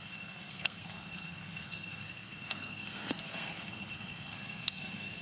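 Steady high-pitched insect drone over a low background hum, with four faint sharp clicks spread through.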